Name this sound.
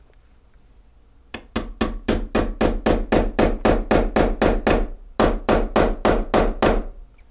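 hammer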